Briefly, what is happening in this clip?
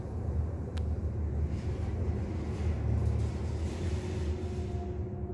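Otis traction elevator.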